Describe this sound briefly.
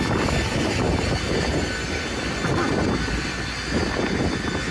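Jet aircraft noise on an airport apron.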